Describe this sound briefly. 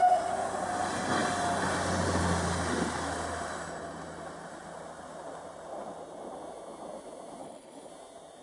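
Stadler FLIRT passenger train.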